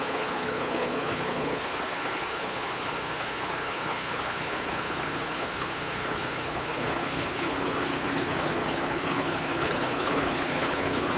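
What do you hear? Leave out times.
A motor or engine running steadily, with a constant high whine over its hum.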